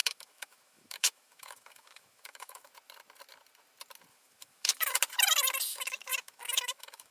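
Light metallic clicks of a spanner and pliers on nuts and steel threaded rod on a 3D-printed plastic vise. About four and a half seconds in, a loud burst of metallic jangling and scraping lasts about two seconds as the pliers are set down and the vise is turned over.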